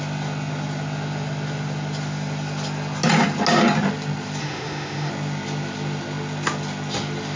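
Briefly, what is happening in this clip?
Steady hum of a hot air rework station's blower.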